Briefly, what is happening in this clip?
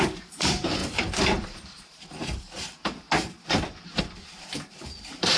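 Irregular knocks, clanks and rattles of hand tools and metal parts being handled, starting with an adjustable wrench working a steering cable nut.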